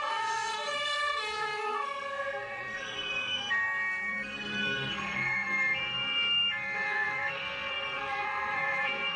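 Several German fire-brigade two-tone sirens sound at once and out of step, their alternating high and low notes overlapping as a convoy of fire vehicles passes. The sound cuts off abruptly near the end.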